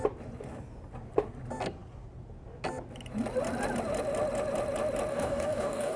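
A few light clicks and handling knocks, then about halfway through an electric sewing machine starts stitching a seam at a steady speed, a steady whir with a fast needle rhythm, and stops shortly before the end.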